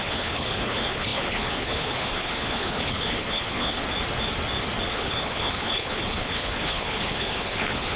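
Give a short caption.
Night insects chirping in a steady, pulsing high trill, cricket-like, over a constant hiss of background noise.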